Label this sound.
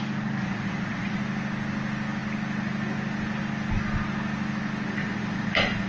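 hum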